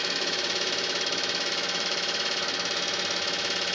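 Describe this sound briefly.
Steady whirring run noise of a film projector, even and unbroken, with several held tones in it; the film itself carries no location sound.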